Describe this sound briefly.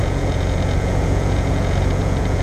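Single-engine light aircraft's engine and propeller running steadily in flight, heard from inside the cockpit.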